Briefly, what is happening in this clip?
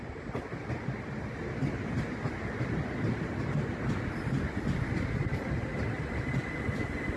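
Southern Class 377 Electrostar electric multiple unit rolling past, its wheels rumbling over the track with irregular knocks from rail joints.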